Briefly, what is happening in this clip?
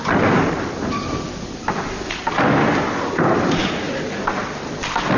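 Table tennis ball knocked back and forth in a rally: sharp knocks of ball on bat and table at uneven intervals, some of them echoing.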